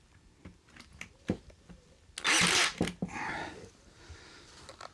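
Brad nailer firing once, a loud sharp burst about halfway through as it drives a brad nail into birch plywood, with a smaller knock just after. Light knocks of the tool and board being handled come before it.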